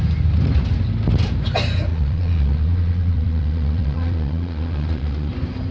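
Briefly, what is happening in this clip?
Double-decker bus engine and drivetrain heard from inside the upper deck.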